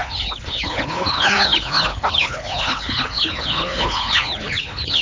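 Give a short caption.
A flock of chickens clucking and calling, with a dense chorus of many short, high calls throughout and a few lower calls now and then.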